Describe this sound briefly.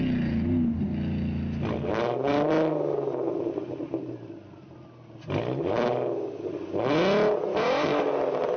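A 2005 Subaru Impreza WRX's exhaust revving.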